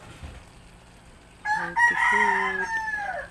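A rooster crowing once, starting a little before halfway through: one long call of about two seconds that falls in pitch at the end.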